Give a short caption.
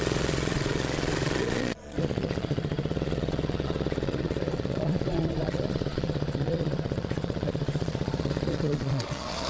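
Motorcycle engine running steadily while riding.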